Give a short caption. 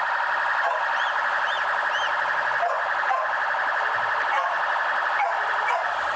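A siren or alarm sounding in short, repeated rising-and-falling sweeps over a loud, steady din.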